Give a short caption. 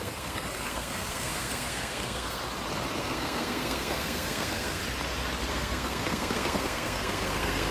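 Heavy rain pouring steadily onto the road and pavement.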